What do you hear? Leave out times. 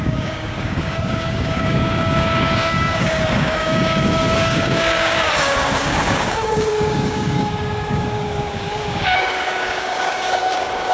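Brushless electric motor and propeller of a HobbyKing Genesis twin-hull RC offshore boat whining at speed.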